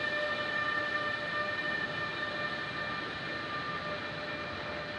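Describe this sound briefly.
Freight train of loaded car-carrier wagons hauled by an E.483 electric locomotive, running past with steady rolling noise. Several steady whining tones sit over the rolling.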